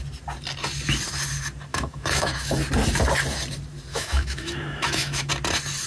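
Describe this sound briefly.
Paper pages of a colouring book being turned and smoothed by hand: faint, scattered rustles and soft scrapes, over a steady low hum.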